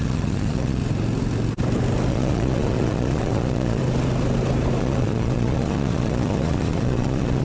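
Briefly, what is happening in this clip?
Motorcycle engine running under way, heard from the rider's helmet with wind rush on the microphone.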